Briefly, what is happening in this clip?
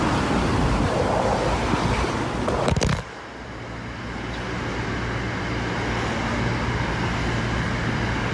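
Steady rumble of city street traffic.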